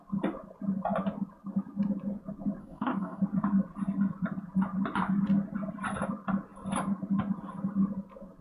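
Plastic shaker cup with its lid on being shaken and handled to mix a drink: a string of irregular plastic clicks and knocks, over a steady low hum.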